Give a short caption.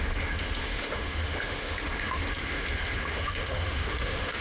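Water trickling and dripping from a small solar-pumped bamboo fountain, with many scattered drips over a steady low rumble.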